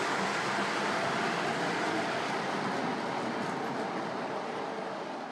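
Lionel electric model train running along three-rail track: the steady running noise of its wheels and motor on the rails, growing gradually quieter.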